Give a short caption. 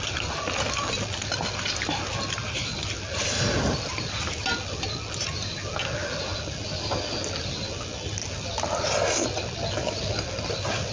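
Close-miked eating sounds of rice, dal and curry eaten by hand: wet chewing and lip smacking, fingers scraping across a steel plate, and rumali roti being torn.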